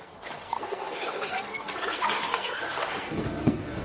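Rink noise of an inline hockey game in progress: a steady hiss and clatter of skate wheels, sticks and puck on the floor, with a brief high squeak about two seconds in.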